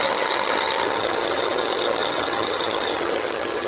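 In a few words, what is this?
drilling rig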